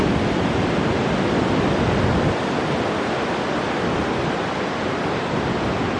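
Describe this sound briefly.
Ocean surf breaking and washing up a sandy beach, a continuous loud rush, with gusts of wind buffeting the microphone.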